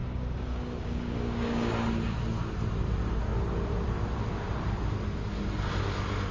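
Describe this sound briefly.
A steady outdoor rumble.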